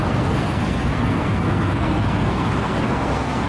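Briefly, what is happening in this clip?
A tram running along its rails among steady street traffic noise, with wind on the microphone.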